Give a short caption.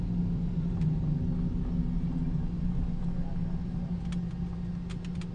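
Cabin noise aboard a Boeing 717-200 taxiing after landing.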